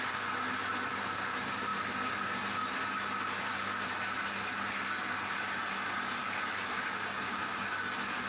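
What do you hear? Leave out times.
Commercial RO water plant's pump running with a steady hum, with a few faint clicks over it.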